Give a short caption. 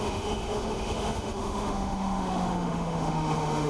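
Racing kart engine heard on board at speed.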